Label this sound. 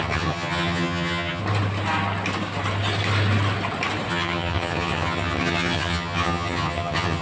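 photocopier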